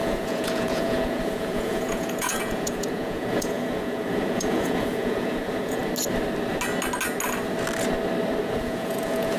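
Scattered light clicks and taps of glass test tubes in a wire rack and pH test strips being handled on a lab bench, over a faint steady hum.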